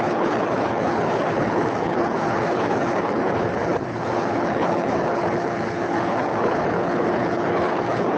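Wind buffeting the microphone and water rushing past a moving inflatable boat, over the steady hum of its motor. There is a brief dip about three and a half seconds in.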